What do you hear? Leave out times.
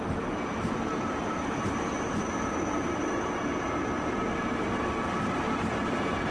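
ICE high-speed train moving slowly along the platform.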